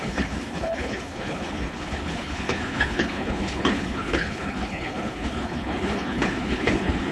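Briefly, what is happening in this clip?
Ivatt Class 2MT 2-6-2 tank locomotive No 41241 pulling away from a standstill.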